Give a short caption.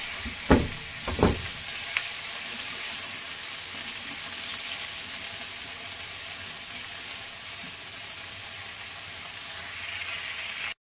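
Washed leafy greens (karmatta bhaji) hitting hot oil in a metal kadhai.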